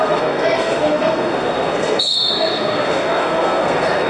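A referee's whistle gives one short, high blast about two seconds in, the signal to start wrestling from the par terre position, over a steady murmur of crowd and voices in a large arena hall.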